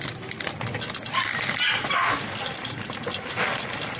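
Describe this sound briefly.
Dry cat kibble poured from a bag into a ceramic bowl, the pellets clattering and pattering on the glaze in a fast run of clicks. A few short animal calls sound in the background.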